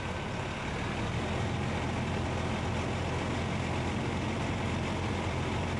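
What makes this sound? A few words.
truck engine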